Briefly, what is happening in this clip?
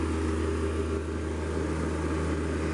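Diesel engine of a Toro Reelmaster 5200-D reel mower running steadily while the mower is driven.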